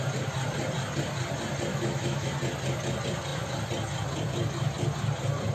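A heavy vehicle engine idling close by, a steady low rumble with general traffic noise around it.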